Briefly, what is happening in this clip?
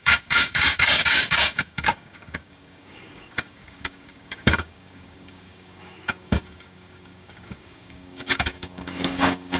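Small metal clicks and rattles of ring terminals and nuts being fitted and tightened onto the posts of a terminal block.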